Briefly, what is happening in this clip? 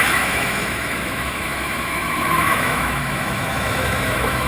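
Highway traffic passing, a tractor-trailer and cars.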